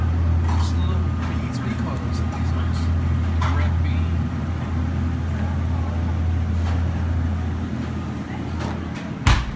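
Steady low hum of a refrigerated display case's compressor and fans, with faint voices in the background.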